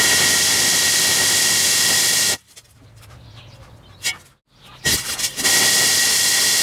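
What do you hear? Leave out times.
Drill turning a dry diamond core bit into clinker brick.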